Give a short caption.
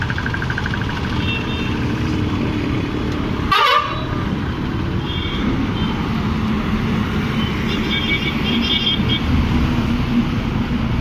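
Bus engines running at a busy bus stand, with several short horn toots from the buses.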